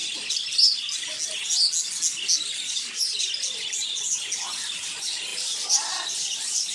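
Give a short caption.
A flock of budgerigars chattering and chirping non-stop, a dense mix of quick high tweets and warbles.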